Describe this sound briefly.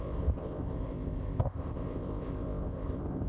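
Engine of a moving motor vehicle running steadily: an even, low hum with road noise over it.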